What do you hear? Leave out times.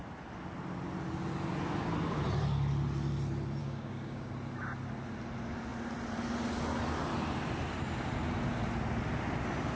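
Fire engine's diesel engine pulling away and accelerating, its pitch climbing in repeated steps as it revs up through the gears.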